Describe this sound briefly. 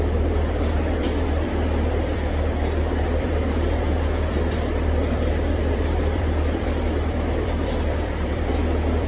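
Three-rotor rotary engine in a Mazda RX-7 idling steadily on the dyno, a low even drone with scattered light ticks over it.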